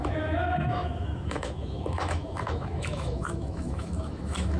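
A person chewing and biting into chicken kebab eaten by hand, with several sharp clicks and smacks through the middle and later part.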